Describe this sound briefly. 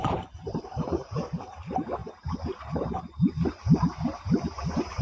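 Muddy water plopping and gurgling in quick, irregular strokes around a car sunk to its axles in a mud hole.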